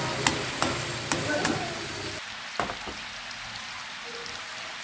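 A wooden spatula taps and scrapes a metal frying pan while a cassava tortilla cooks: a few sharp clicks about every half second over a low steady hum. After about two and a half seconds the sound drops away, and a single knock follows.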